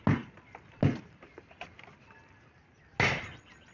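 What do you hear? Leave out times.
Machete chopping into a section of palm trunk.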